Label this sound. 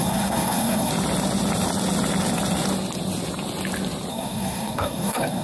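boiling pot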